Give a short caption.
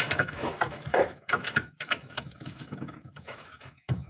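Socket ratchet wrench clicking in short runs, with clinks of the steel socket and extension, as the bolts joining the McPherson strut to the steering knuckle are undone.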